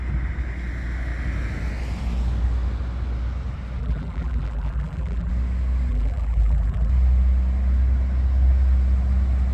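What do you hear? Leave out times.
Road traffic on wet tarmac: vehicle engines running and tyres hissing through water.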